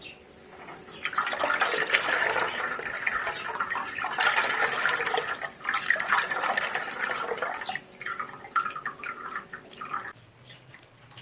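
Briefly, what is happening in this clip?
Fresh juice of crushed unripe grapes running and dripping from a hand-squeezed cloth bag into a pot of juice, in repeated stretches of splashing with short pauses between squeezes.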